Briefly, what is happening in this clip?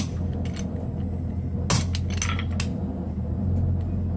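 Hand hammer striking red-hot steel in a guillotine fullering tool and on the anvil.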